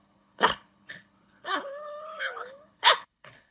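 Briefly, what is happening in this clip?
A small white poodle barks, gives a wavering, whining howl, and barks again.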